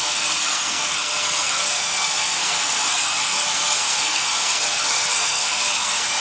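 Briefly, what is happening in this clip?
Band sawmill ripping a squared pine beam lengthwise, its band blade cutting steadily through the wood as the carriage feeds the beam: a continuous, even sawing hiss.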